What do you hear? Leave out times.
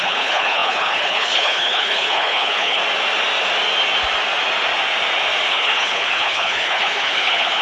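Large football stadium crowd making a steady, even wash of noise as a penalty kick is about to be taken.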